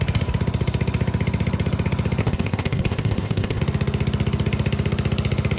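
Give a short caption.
Riding lawn tractor's 14.5 hp OHV single-cylinder engine cranked on the electric starter from cold without choke.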